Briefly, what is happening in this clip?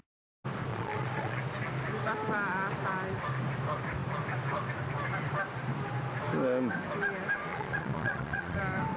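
Ducks and geese calling over a steady hiss.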